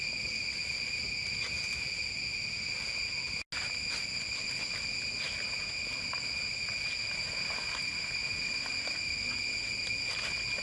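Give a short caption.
Steady high-pitched drone of forest insects, one unbroken tone with higher overtones, and a few faint clicks and rustles from handling underneath.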